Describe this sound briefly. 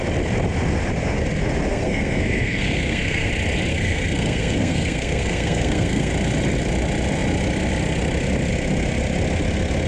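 Racing go-kart engine running hard at racing speed, heard onboard the kart, loud and steady without a break.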